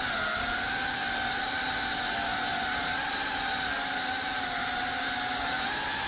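FPV quadcopter's brushless motors and propellers whining steadily in flight, heard from the drone's own camera. The pitch wavers, dipping briefly about half a second in and again near the end, over a steady hiss.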